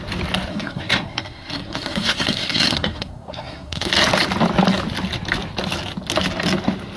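Hand-cranked, 3D-printed compost shredder grinding a tough chunk of cauliflower: irregular crunching and cracking as the plastic rollers bite into it, with a sharp crack about half a second in.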